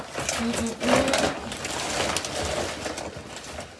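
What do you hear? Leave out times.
Cosmetic packaging being handled: scattered clicks, taps and rustling of boxes and plastic wrap.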